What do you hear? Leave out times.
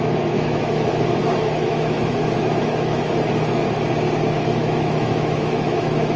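A steady machine hum, like a kitchen fan, over a pan of stew being stirred with a metal ladle.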